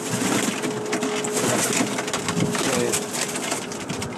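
Domestic pigeons cooing, with two sharp bursts of wing flapping about two and three seconds in.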